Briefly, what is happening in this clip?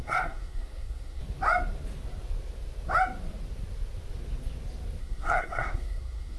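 A dog barking in short, irregularly spaced barks, about seven in all, some single and some in quick pairs.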